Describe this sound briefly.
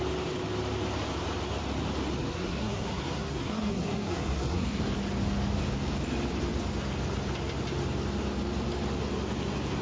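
Diesel engines of heavy-haul trucks running, a steady drone.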